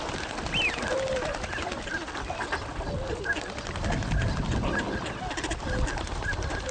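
A wintering flock of tundra swans and ducks calling on open water: many short calls overlapping throughout, with a few longer held notes.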